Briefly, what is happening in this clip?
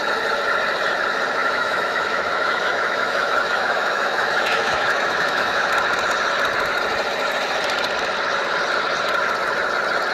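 G scale model train running along its track, heard from a camera riding on it: a steady mechanical whirring and rattling of wheels and drive, with a few short clicks.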